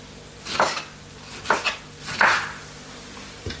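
Chef's knife cutting the peel from a lemon on a wooden chopping board: four separate knocks of the blade hitting the board, the loudest a little past halfway.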